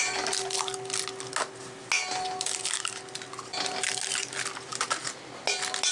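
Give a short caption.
Bakery kitchen work.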